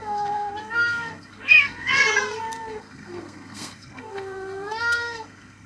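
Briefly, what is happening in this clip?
Very young Ragdoll kitten mewing, about half a dozen short high calls that dip and rise in pitch.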